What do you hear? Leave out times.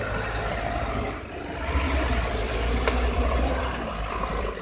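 Engine of a light truck loaded with oil-palm fruit labouring through deep mud, its revs swelling and easing several times as it pushes along.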